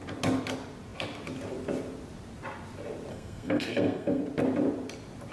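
Dummy .45-calibre rounds being pressed one at a time into a 1911 pistol magazine: a series of sharp metallic clicks and clinks at irregular intervals.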